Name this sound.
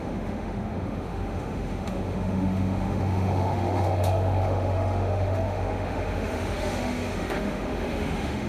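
traffic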